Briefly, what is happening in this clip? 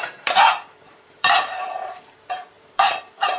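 A spoon scraping and knocking against a frying pan as sautéed carrot and onion are tipped into a soup pot.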